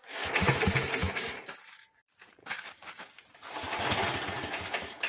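Bucher single-axle tractor's air-cooled engine being rope-started twice: each pull turns it over briefly, and it dies away again without catching.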